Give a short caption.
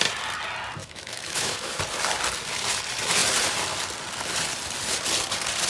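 Tissue paper rustling and crinkling in irregular bursts as it is pulled out of a fabric tote bag and unfolded from around a shrink-wrapped box.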